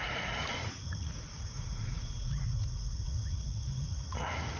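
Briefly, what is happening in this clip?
Steady chorus of night insects.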